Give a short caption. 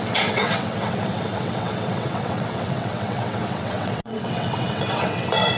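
Mustard gravy simmering in a metal kadai, bubbling and spattering, with a steady low hum underneath.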